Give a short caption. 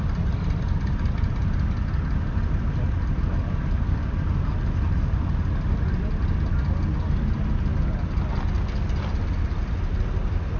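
1941 Ford Ferguson 9N's 2.0-litre four-cylinder flathead petrol engine running steadily.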